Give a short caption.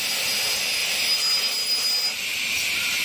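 Aluminum corner connector cutting saw running, its blade cutting through a stack of aluminum profiles with a steady high-pitched screech.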